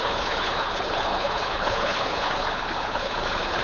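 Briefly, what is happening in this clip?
Water gushing steadily from a pipe into a concrete tank of water.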